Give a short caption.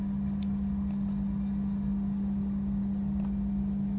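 Steady low hum with a deeper rumble beneath it, unchanging throughout, with a few faint, short clicks scattered through.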